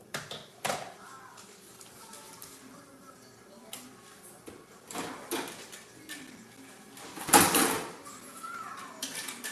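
Kitchen handling noises from rinsing something out: a few scattered knocks and clunks, the loudest a short burst about seven and a half seconds in.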